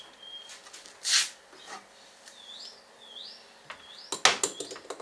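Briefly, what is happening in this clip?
Irregular knocks, clicks and clatter of metal and plastic parts being handled and pulled at inside a stripped washing machine cabinet, coming in bursts. A bird chirps faintly a few times.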